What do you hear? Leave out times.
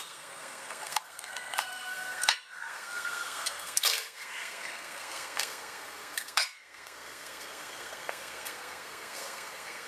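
Potting mix being scooped with a trowel and tipped into a small plastic pot: gritty scraping and crunching of soil, with irregular clicks and taps of the trowel against the pot and bowl.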